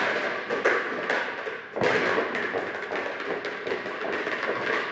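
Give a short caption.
Repeated thumps and taps of a rubber ball bouncing and rolling on the floor, with footsteps, in a large echoing hall.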